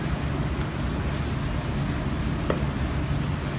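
Body filler (Bondo) being spread and scraped onto a car body panel with a spreader, a steady scratchy rubbing.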